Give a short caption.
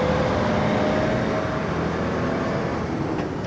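Heavy diesel trucks moving a Shinkansen car on a long multi-axle trailer drive slowly past, engines running and tyres rolling, growing louder as the convoy comes near.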